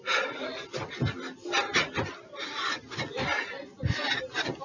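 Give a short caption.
A man panting and wheezing hard, out of breath from repeated box jumps, with a few dull thumps of feet on the stairs.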